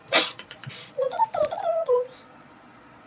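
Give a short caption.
Girls laughing in short, breathy bursts.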